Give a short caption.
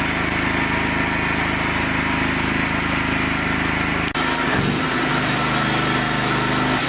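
The engine of an MJH1000 hydraulic portable sawmill running steadily just after starting. Its note shifts several times.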